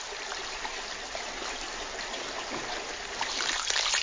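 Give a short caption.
Whole peeled potatoes deep-frying in hot oil in a wide steel pan.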